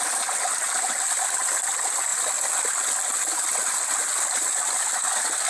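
Shallow stream flowing over a small natural weir into a pool: a steady rush and trickle of running water.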